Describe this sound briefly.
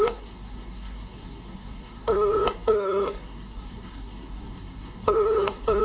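Outgoing-call ringback tone on a mobile phone's speakerphone, in the British double-ring pattern: two short rings.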